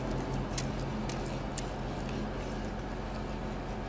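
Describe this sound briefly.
A motor vehicle engine running steadily at idle: a low, even hum that eases off slightly, with a few faint clicks over it.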